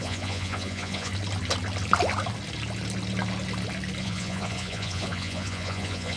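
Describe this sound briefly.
Water trickling steadily in a garden fish pond, over a low steady hum, with a few brief clicks.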